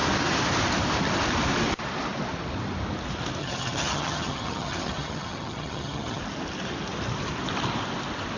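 Ocean surf washing against shoreline rocks, with some wind on the microphone. The level drops suddenly about one and a half seconds in, and a softer, steady wash of water continues.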